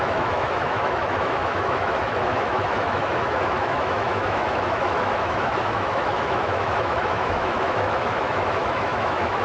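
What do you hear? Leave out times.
Flowing water making a steady, even rush, with no swells or breaks.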